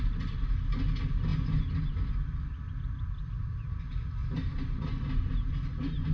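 Freight train of boxcars rolling steadily past over a grade crossing. A continuous low rumble of wheels on rail is broken by irregular clicks and knocks from the wheels passing over rail joints.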